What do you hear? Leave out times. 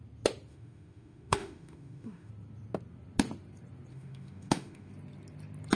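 Machete blade chopping into the shell of a husked kopyor coconut held in the hand: a series of sharp cracking strikes.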